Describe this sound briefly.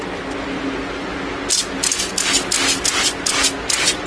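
An electric fan hums steadily.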